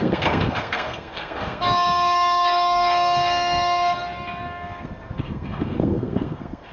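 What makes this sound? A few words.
train horn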